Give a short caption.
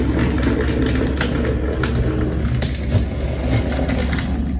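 Model railroad locomotive running along the track, its small motor and gearing humming steadily, with irregular clicks as the wheels cross rail joints and turnout frogs.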